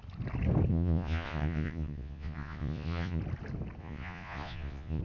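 Hands digging and splashing in shallow muddy water, in uneven bursts, with wind buffeting the microphone as a low rumble that swells about half a second in.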